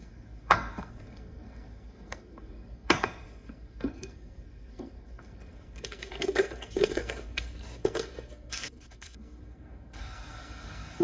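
A box of coffee capsules being handled: scattered knocks and clicks, then a quick run of rattling clicks about halfway through. A steady hiss comes in near the end.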